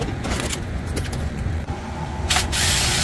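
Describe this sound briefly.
Steady low drone of running rooftop refrigeration equipment, broken by a dozen or so short rushes of noise.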